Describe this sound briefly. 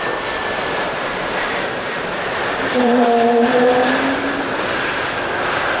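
Airbus A321neo jet airliner landing: its engine noise swells as it comes in, touches down and rolls out along the runway, with a thin fan whine slowly falling in pitch.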